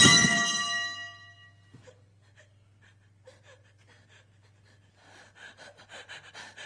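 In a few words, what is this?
breathing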